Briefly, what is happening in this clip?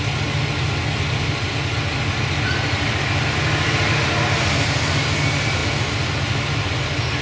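Diesel railcar engine idling while the train stands at a station.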